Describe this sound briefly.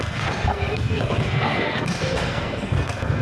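Volleyballs being hit and bouncing on the court floor of a gym, with many sharp knocks, under indistinct chatter of players and coaches.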